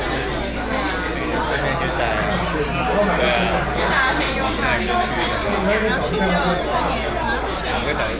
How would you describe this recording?
Artists from different countries are dinner, Sony PCM D50 + Soundman OKM II